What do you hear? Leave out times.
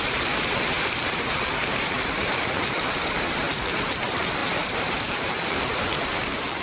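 Heavy tropical downpour.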